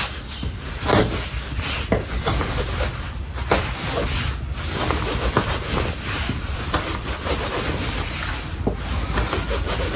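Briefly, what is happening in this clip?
Knife blade slicing through 550 paracord: faint rubbing and scraping with scattered sharp clicks.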